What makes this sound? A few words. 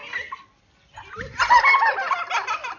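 children laughing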